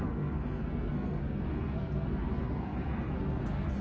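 A huge arena crowd roaring, loud and steady, a dense rumbling wall of noise.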